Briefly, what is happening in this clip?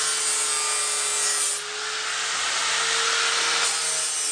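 Angle grinder deburring the cut edges of sheet steel: a steady motor whine with the hiss of the disc grinding the metal, swelling and easing as the disc is worked along the edge.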